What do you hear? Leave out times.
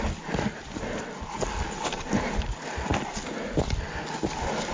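Electric mountain bike climbing a rocky trail, its tyres rolling and knocking over loose stones with an irregular clatter of impacts and rattling from the bike.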